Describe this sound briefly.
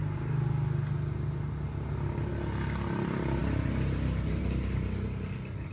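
A motor vehicle's engine passing by.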